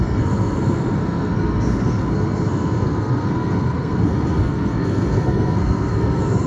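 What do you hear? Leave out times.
Steady rumble of a car's engine and tyres heard from inside the cabin as it moves slowly, with faint voices now and then.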